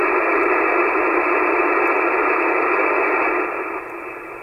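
Shortwave band noise from a KiwiSDR web receiver: a steady hiss squeezed into a narrow voice-width passband, with no station coming through. It drops sharply in volume a little under four seconds in as the receiver's volume is turned down.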